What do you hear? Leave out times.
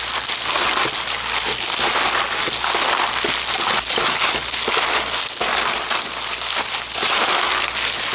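Gloved hands mixing cut napa cabbage with seasoning paste in a stainless steel bowl: continuous irregular crinkling of the thin plastic gloves and rustling of the leaves as they are tossed and rubbed to coat them.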